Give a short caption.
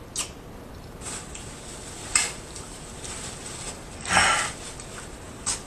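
Close-miked eating sounds.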